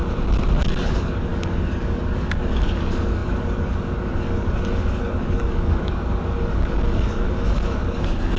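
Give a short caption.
Mercedes-Benz O 405 N city bus in service, its engine running loud and steady with the note shifting up and down as speed and load change. A few short knocks and rattles come through.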